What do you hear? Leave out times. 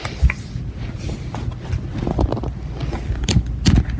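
Sheets of glossy paper stickers being handled and flipped, a quiet paper rustling and crinkling.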